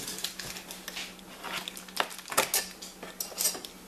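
Packaging being handled: scattered light rustles and clicks of paper and cardboard, with two sharper knocks about two seconds in, over a faint steady low hum.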